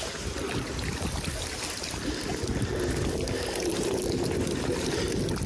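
River water splashing and dripping as a fishing magnet and its snagged catch are hauled up out of the water, growing louder about halfway through.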